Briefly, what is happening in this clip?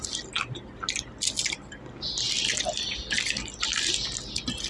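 Wet chewing and lip-smacking of a person eating rice and vegetable curry by hand, close to the microphone. There are many short, moist clicks and squelches.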